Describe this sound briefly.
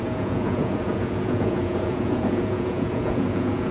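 Escalator running: a steady mechanical hum and rumble from its motor and moving steps.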